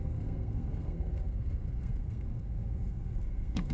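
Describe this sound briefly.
A car driving: a steady low rumble of engine and road noise, with a few sharp knocks scattered through.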